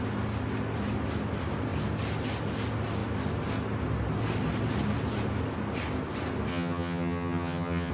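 Paintbrush scrubbing and dabbing wet paint into the side of a wooden cabinet: a run of quick, short rubbing strokes that pauses briefly about three and a half seconds in.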